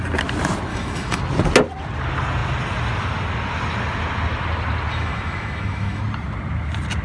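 A Chevrolet Cruze's rear seatback being folded down, landing with a single loud clack a little over a second in, after some rustling. A steady hiss follows.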